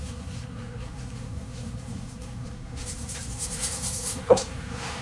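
Paintbrush strokes brushing watery paint onto paper: a faint scratchy rubbing that grows busier about three seconds in, with a sharp tap a little later and another near the end.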